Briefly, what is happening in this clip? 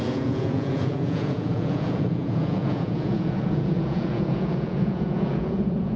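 Airbus A380-841's four Rolls-Royce Trent 970 jet engines on short final and in the flare.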